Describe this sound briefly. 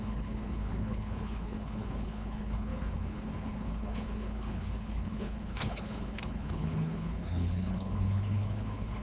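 A steady low hum, with a few light clicks and paper rustles as a paper pattern is handled and marked with a pencil.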